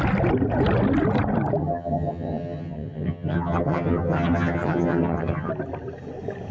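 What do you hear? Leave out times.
A scuba diver breathing through a regulator underwater.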